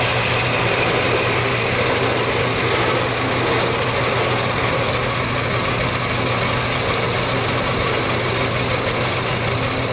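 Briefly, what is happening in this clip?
Small horizontal metal-cutting bandsaw running steadily, its blade sawing through a short round metal bar clamped in the vise, with a steady low motor hum and a high whine.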